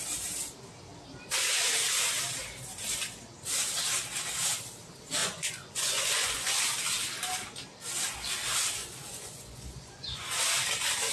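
A plastic bag of salt crinkling and rustling in several bursts as it is handled.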